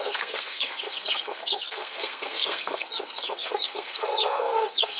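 Newly hatched chicks peeping: a steady run of short, high, falling cheeps, about two or three a second. A lower cluck joins about four seconds in.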